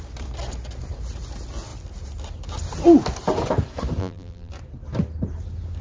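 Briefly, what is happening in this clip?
Plastic wrapping and cardboard rustling and scraping as the heavy head of a benchtop drill press is handled in its packing box. A few short sliding cries stand out.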